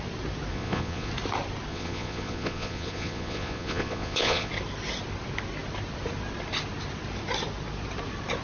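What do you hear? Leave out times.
Hands handling paper and cardboard packaging on a table: soft rustling with scattered sharp taps and knocks as items are set down and moved.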